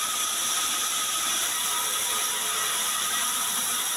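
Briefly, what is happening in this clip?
Sawmill bandsaw running and cutting lengthwise through timber planks, a loud, steady high-pitched whine that never lets up.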